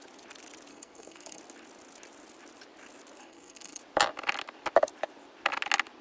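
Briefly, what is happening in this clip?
Small-scale cleaning of a wristwatch case and crystal: a faint hiss of rubbing and scraping.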